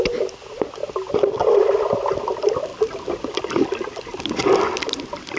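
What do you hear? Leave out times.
Pool water heard from under the surface: muffled bubbling and sloshing, with many small clicks and knocks as a swimmer moves through the water.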